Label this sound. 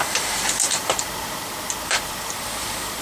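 handheld radio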